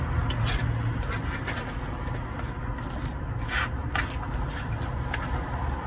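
Plastic fork scraping and poking through chili cheese fries in a paper fry tray, with short clicks and chewing, loudest around the middle and near the end. A steady low hum runs underneath.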